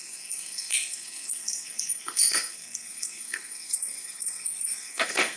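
Spices sizzling in a little hot refined oil in a steel kadhai on a low flame: a faint steady hiss with a few sharp clicks and crackles scattered through it.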